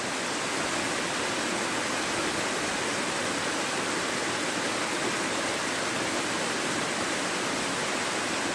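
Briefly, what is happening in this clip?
Steady rush of a small waterfall splashing down rock into a pool, an even hiss of falling water.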